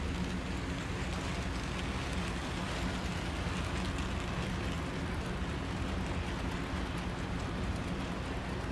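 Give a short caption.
HO scale B&O diesel passenger train (Life-Like Proto E8/E7 model locomotive pulling passenger cars) running past on the layout track.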